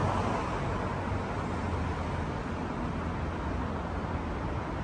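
Road traffic noise, a steady rush of passing vehicles that is loudest at the start and slowly eases off.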